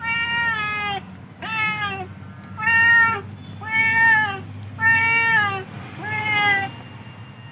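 Domestic cat meowing over and over, about once a second. Each meow is drawn out and drops in pitch at its end.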